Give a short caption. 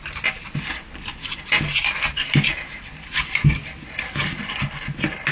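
Hands packing a plastic power adapter and its cable into a fabric mesh pouch: irregular rustling of the fabric and scattered light clicks and knocks of plastic and cable.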